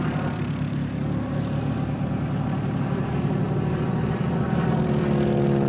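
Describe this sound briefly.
Bücker Bü 180 Student's 60 hp Walter Mikron inverted inline engine and propeller running steadily at low power as the plane taxis on grass.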